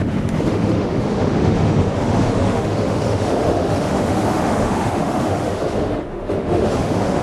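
Wind rushing over the microphone of a hang glider in flight: a steady, loud rush of air that dips briefly about six seconds in and again near the end.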